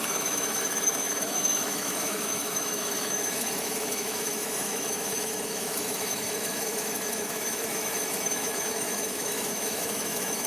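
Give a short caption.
Helicopter hovering close by, running steadily with a high whine over its rotor noise.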